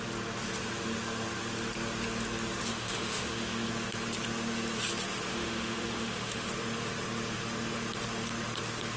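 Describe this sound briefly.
Small detail scissors trimming felt along the edge of a cardboard cutout.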